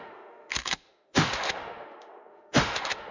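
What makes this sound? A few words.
shotgun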